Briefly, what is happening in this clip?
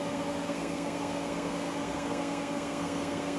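John Deere 9500 combine harvester running steadily while cutting wheat: a constant engine and machinery drone with a steady-pitched hum that does not change.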